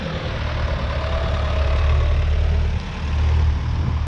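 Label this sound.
ice cream van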